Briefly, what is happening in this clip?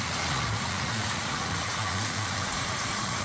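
Pontoon boat underway: water rushing past and wind on the microphone. Between two abrupt cuts.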